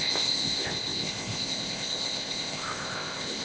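Insects shrilling in a steady, high-pitched drone.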